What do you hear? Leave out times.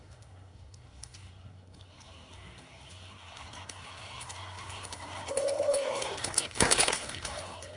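Mountain bike coming down a dirt trail strewn with dry leaves, its tyres crunching and rattling louder as it approaches.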